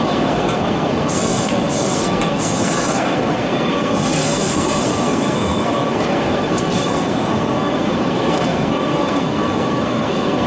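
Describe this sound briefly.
Car-factory assembly-line noise.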